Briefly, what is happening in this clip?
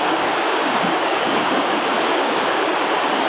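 Steady rush of flowing river water.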